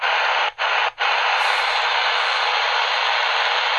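Tecsun PL-380 portable radio's speaker giving out medium-wave static hiss. The static cuts out briefly a few times in the first second as the radio is tuned up in steps, then holds steady on an empty frequency whose usual station seems to be off the air.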